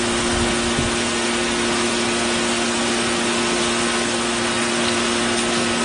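Electric potter's wheel motor humming steadily, two steady tones over a faint hiss.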